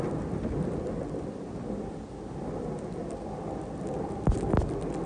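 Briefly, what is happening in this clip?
Pickup truck with a front snowplow driving and pushing snow.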